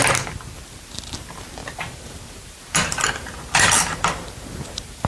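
Socket ratchet clicking in a few short spells with quiet gaps between, as 10 mm bolts are given a last quarter turn to clamp an aluminum chill plate down onto a Curtis controller over a bead of silicone.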